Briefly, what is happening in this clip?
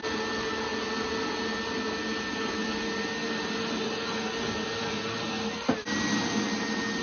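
Corded electric chainsaw running steadily with a whine, cutting through the wooden legs of a vintage table.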